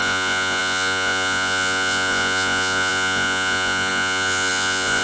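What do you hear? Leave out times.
Small benchtop lathe motor running at speed with a steady high whine, while 320-grit sandpaper held against the spinning wooden workpiece adds a hiss.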